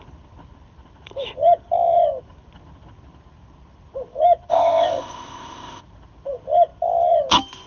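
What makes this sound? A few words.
dove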